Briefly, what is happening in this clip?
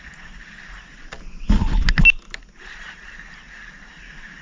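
A fish striking at a spinner lure on the water's surface.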